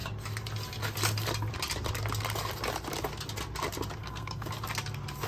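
Aluminium foil crinkling and crackling in irregular little clicks as it is lifted and rolled by hand, over a steady low hum.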